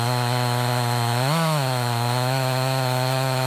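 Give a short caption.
Husqvarna 254XP two-stroke chainsaw, freshly overhauled, running at full throttle through a 25-inch sugar maple log with an 18-inch bar and .325 chain. The engine pitch keeps dipping as the chain loads in the cut and climbing back.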